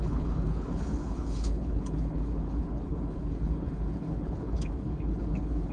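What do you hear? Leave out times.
A kei van driving, its small engine and road noise running steadily.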